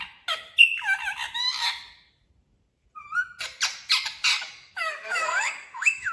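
Pet parrot making high-pitched calls that glide and waver in pitch, with a short break about two and a half seconds in.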